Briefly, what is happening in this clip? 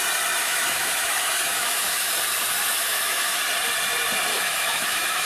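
Steam train with teak coaches rolling past with a steady rushing hiss.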